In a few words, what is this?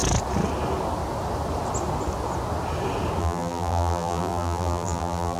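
ambience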